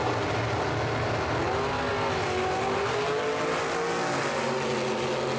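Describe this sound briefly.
Gasser drag-racing car engines running loudly.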